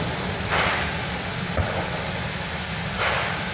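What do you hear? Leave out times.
Fireworks shells bursting overhead.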